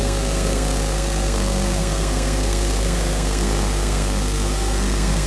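Steady electrical hum with a constant hiss, a strong low mains hum with a stack of steady tones above it.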